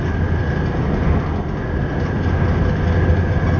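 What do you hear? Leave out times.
Volvo B7TL double-decker bus cruising at speed, heard from inside: the steady hum of its 7-litre six-cylinder engine and drivetrain under road and tyre noise, with a faint whine that comes and goes.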